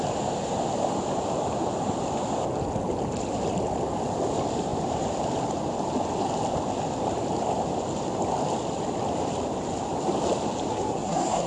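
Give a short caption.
Steady rushing of ocean surf and river water, with wind on the microphone.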